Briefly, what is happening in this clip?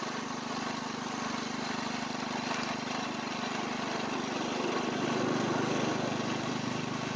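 Small engine of a ride-on scale locomotive running steadily as it pulls along the track.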